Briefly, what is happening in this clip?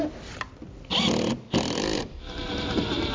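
Plastic air box housing handled and seated with light knocks and rubbing.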